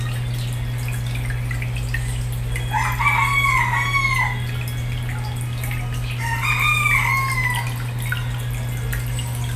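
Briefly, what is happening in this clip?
Steady low hum of the aquarium's water pump.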